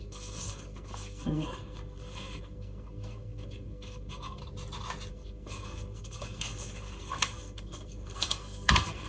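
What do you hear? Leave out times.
Paper rustling and crinkling as paper flower petals are pinched and shaped by hand, over a steady low hum.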